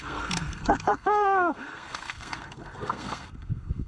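A person's loud, excited whoop: two short yelps, then a longer, louder cry that rises and falls in pitch.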